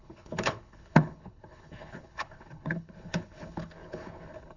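Hand working the plastic retaining clip on the back of a VW Mk4 GTI headlight housing: two sharp plastic clicks about half a second in, the second the loudest, then several lighter clicks and rubbing as the clip is forced back.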